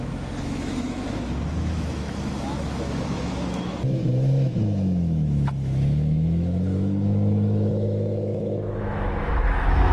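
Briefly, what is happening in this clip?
Performance cars driving off one after another, engines revving up and dropping back in several sweeps. Among them are a BMW M3 saloon's V8 and a BMW M4's twin-turbo straight-six.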